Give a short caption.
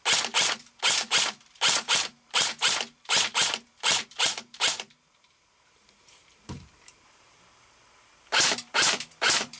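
JG SIG 550 airsoft electric rifle, downgraded to under one joule, firing runs of single shots in quick succession, each a sharp crack.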